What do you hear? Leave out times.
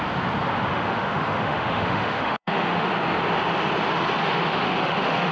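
Steady rushing roar of jet airliner engines at taxi power.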